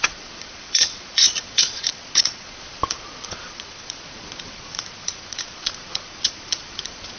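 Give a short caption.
Small sharp metal clicks from a reassembled Abus Rock 83/55 padlock being handled.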